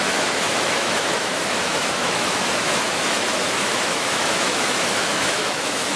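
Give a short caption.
Continuous splashing of several swimmers racing front crawl, a steady loud wash of water noise echoing in an indoor pool hall.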